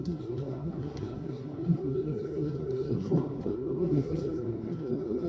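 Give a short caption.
Electric multiple-unit train (Lastochka, a Siemens Desiro RUS) heard from inside the carriage: a steady motor whine creeping slowly up in pitch as the train picks up speed, with a constant high tone over it and wheels clicking and knocking over the track.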